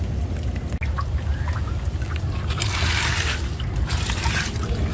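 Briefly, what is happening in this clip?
Water trickling and pouring into a small yard drain through a green plastic raised atrium dome drain cover.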